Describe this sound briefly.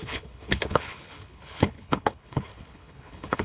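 Irregular plastic clicks, taps and scrapes as the cabin-air-filter cover is worked into its slot behind the glovebox.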